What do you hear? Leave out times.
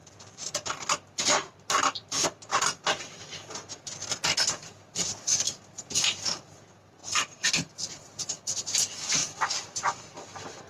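Scissors cutting through sheets of white paper, with the paper rustling and crinkling as it is handled: a run of short, irregular, crisp snips and rustles.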